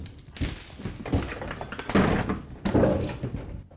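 A countertop with a built-in stainless steel sink being wrenched off its base cabinet: a series of heavy thuds and cracking, the loudest about two seconds in and another about a second later.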